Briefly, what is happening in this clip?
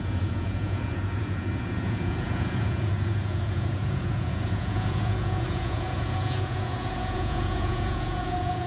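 Intermodal freight train cars rolling past, a loud steady rumble of wheels on rail. High, steady wheel-squeal tones come and go over it.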